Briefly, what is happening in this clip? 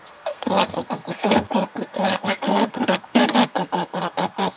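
A hare chewing grass: a long run of rapid, crunching clicks.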